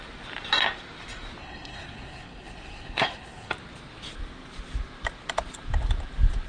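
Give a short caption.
Scattered metal clicks, clinks and knocks as turntable parts (metal plates, aluminium feet, small screws) are handled and fitted together, with a few dull bumps of the plates being set down.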